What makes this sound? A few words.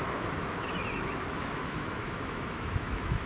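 bird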